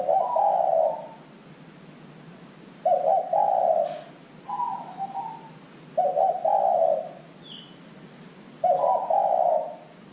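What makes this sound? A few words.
dove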